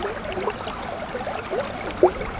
復村圳, Ln., Dizheng St. - The sound of water streams
The sound of water streams, Birds sound
Sony PCM D50